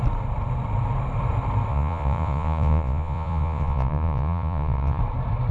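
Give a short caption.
Wind rushing over the microphone of a GoPro on a moving road bike: a loud, steady rumble that goes on without a break.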